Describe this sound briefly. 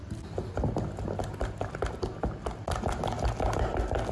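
A wooden spoon stirring thick mashed-banana and flour batter in a stainless steel bowl: wet squishing with irregular scrapes and taps of the spoon against the metal.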